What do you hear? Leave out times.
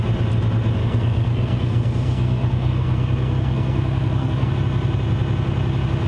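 Diesel engine of a Mercedes-Benz Actros truck heard from inside the cab as the truck pulls away and drives on. It runs steadily.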